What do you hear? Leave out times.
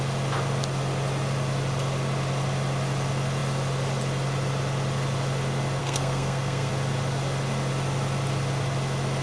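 A mobile crane's diesel engine running steadily under load while hoisting a heavy load.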